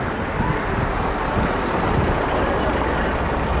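Steady low rumble of open-air street ambience in a cobbled town square, with faint distant voices.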